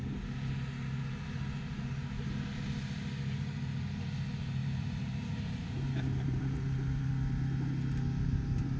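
Steady low engine drone with a constant pitched hum, growing somewhat louder about five and a half seconds in, and a single thump at the very start.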